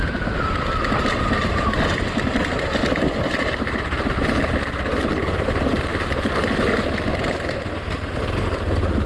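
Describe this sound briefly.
Motorcycle engine running while the bike rides a rough dirt and gravel track.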